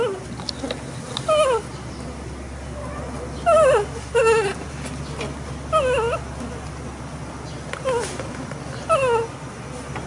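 Young macaque whimpering: short, high, falling cries, repeated every second or two.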